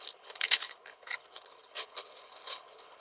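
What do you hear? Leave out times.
Irregular light clicks, taps and knocks of a steel cabinet frame and its castor wheels being handled, turned over and fitted with a top panel.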